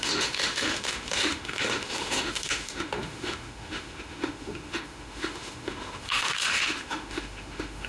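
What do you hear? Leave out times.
Eating at the table.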